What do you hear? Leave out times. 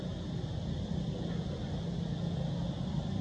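Low, steady rumble of a motor vehicle's engine, growing slowly louder, over a steady high hiss.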